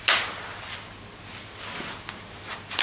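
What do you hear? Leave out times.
Sharp mechanical clicks from a WE MSK airsoft gas blowback rifle being handled at its flip-up rear sight: four distinct snaps.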